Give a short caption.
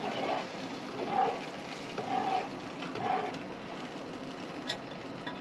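Breakfast frying in a pan on a two-burner propane camp stove: a steady sizzle and burner hiss throughout. Scattered clinks and knocks of a utensil on the pan and stove come over it.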